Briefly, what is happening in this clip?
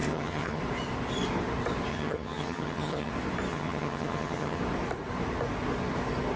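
Meat cleaver chopping raw chicken on a thick wooden chopping block: sharp, irregular chops, sometimes several in quick succession. Underneath is a steady, loud background hum.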